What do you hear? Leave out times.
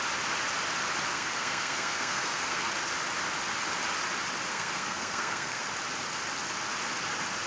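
Heavy rain falling steadily on grass, a dense even hiss.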